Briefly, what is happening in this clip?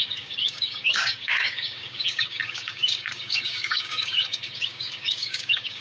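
Newly hatched ducklings peeping in an incubator hatching tray: many short high peeps overlapping without a break.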